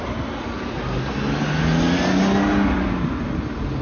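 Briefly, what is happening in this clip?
Cars driving past on a road.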